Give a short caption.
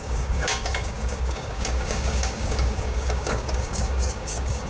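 Stiff brush scrubbing the inside of a Honda Activa's aluminium CVT cover, in irregular scratchy strokes with a few sharp knocks, over a steady low hum.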